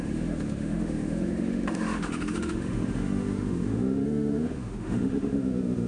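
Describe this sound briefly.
Benelli 600i's inline-four motorcycle engine running at low revs from on the bike as it rides off slowly.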